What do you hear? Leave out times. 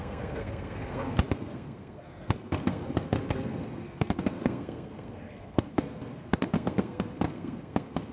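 Aerial fireworks shells bursting overhead.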